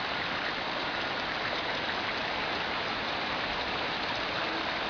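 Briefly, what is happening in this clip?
Steady rain falling on the surface of a pond, an even hiss of countless drops that never lets up.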